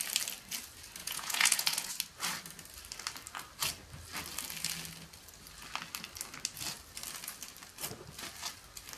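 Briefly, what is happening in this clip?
Clear slime packed with small beads being squeezed and kneaded by hand, giving quick, irregular crackling and clicking pops.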